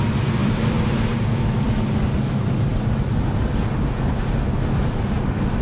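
Center-console boat running at speed on twin outboard motors: a steady engine drone under heavy wind rush on the microphone and water rushing past the hull.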